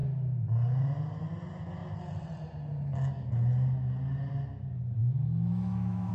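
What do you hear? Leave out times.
Race car engines lapping a dirt circuit, revving hard, with the pitch climbing and dropping again and again as the cars accelerate and lift for the corners.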